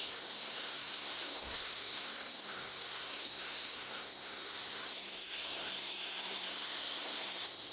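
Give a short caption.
Gravity-feed spray gun hissing steadily with compressed air as it sprays polyester primer.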